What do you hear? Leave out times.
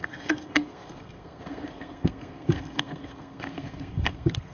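Scattered light clicks and scrapes of a wire hook poking around inside a Stihl MS 210 chainsaw's plastic fuel tank, fishing for the fuel pickup filter, over a faint steady hum.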